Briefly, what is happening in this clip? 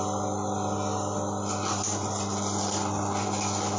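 Hurom DA1000 slow juicer running with a steady motor hum.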